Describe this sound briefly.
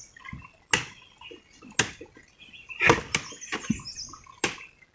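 Axe blows chopping into a log for firewood.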